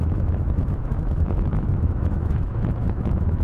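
Steady low rumble of a moving vehicle, with wind noise on the microphone.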